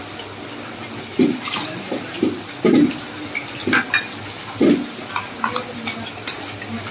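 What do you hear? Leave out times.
Chicken and masala paste sizzling in a metal kadhai as a spatula stirs it, with loud scrapes and knocks of the spatula against the pan.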